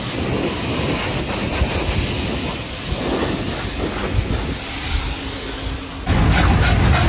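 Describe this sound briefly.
A pet grooming blower's steady airy hiss while it dries a 12-year-old Shih Tzu's coat.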